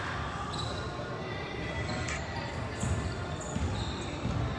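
A basketball bouncing on an indoor gym court during a game, with several brief high squeaks heard among the bounces.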